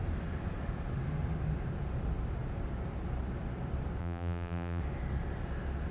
Calgary +15 1st St SW bridge
sound of the bridge on the +15 walkway Calgary